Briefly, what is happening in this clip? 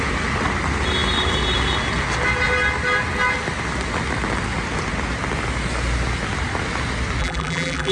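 City traffic on a rainy street: a steady hiss of rain and tyres on wet pavement over a low rumble of engines. Car horns sound.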